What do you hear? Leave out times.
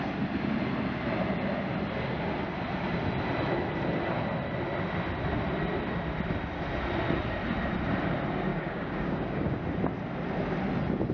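Boeing 747's four jet engines at takeoff power: a loud, steady rumble with a faint high whine over it as the airliner rolls down the runway and lifts off.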